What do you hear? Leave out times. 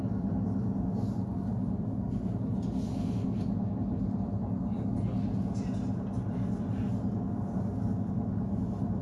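Steady rumble and hum of an ER9-series electric multiple unit running along the line, heard from inside the passenger carriage, unchanging throughout.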